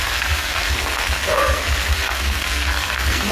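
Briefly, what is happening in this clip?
Field rat meat frying in oil with lemongrass and chili in a nonstick pan: a steady sizzle with small crackling pops.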